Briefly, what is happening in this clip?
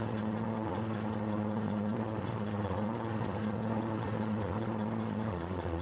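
Peugeot 106 Group A rally car's engine heard from inside its stripped cabin, running at moderate revs, its pitch stepping up and down again and again with throttle and gear changes.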